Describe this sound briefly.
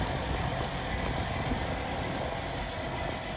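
Versatile 435 four-wheel-drive tractor's Cummins diesel engine idling steadily.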